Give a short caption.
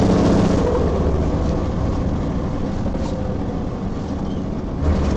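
Scania V8 diesel truck engine running steadily and loudly.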